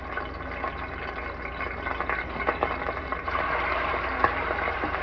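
Seasoned chicken frying in hot oil in a pot: a steady crackling sizzle that grows louder about three and a half seconds in, as a second piece is laid in the oil.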